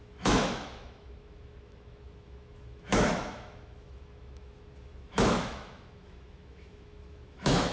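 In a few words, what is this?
punching pad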